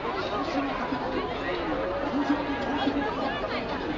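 Crowd of pedestrians on foot, many people talking at once in overlapping chatter, with a nearer voice or two standing out now and then.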